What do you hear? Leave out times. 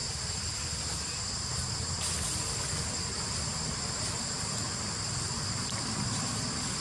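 Steady, high-pitched chorus of insects at two pitches over a low rumble, with a few faint ticks.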